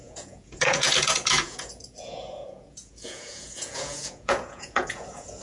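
Metal cutlery clattering against dishes: a quick run of clicks and clinks about half a second in, then two single sharp clicks a little past the middle, as metal chopsticks tap the bowl.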